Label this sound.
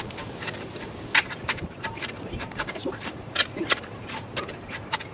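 shovel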